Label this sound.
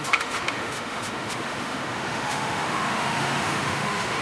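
vehicle engine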